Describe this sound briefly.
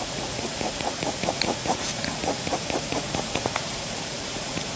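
A pen inking short strokes on paper.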